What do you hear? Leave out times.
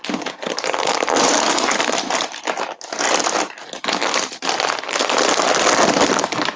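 Clear plastic vacuum-seal bag crinkling as hands open it and work a velvet bathrobe out. The crinkling comes in bursts with short pauses.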